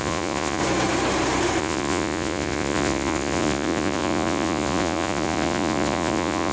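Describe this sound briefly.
Car petrol engine idling steadily, kept running for an engine diagnosis.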